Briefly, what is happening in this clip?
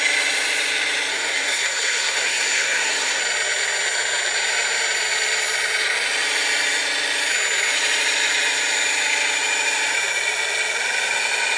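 Radio-controlled model wheel loader running: a steady electric whir from its motors.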